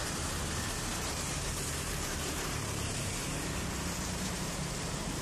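Steady road traffic noise from motorbikes and cars on a wet road: a low rumble under an even hiss, with no separate pass-bys standing out.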